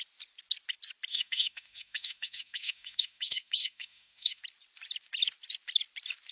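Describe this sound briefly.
Ospreys calling in alarm: long runs of rapid, short, high-pitched whistled chirps.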